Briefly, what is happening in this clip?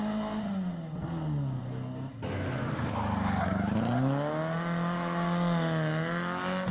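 Rally cars sliding sideways through a tarmac bend one after another, engines revving high and dropping back as the drivers work the throttle through the corner, with tyre noise from the slide.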